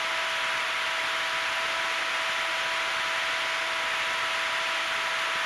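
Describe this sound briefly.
HobbyZone Super Cub RC plane's electric motor and propeller running at a steady cruise throttle: an even whine over loud wind rush, picked up by a camera mounted on the airframe.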